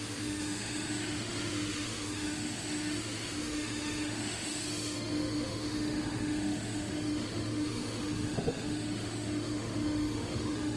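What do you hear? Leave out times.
Steady machinery hum: a constant mid-pitched drone over a lower one, with a higher hiss that swells and drops away in long stretches.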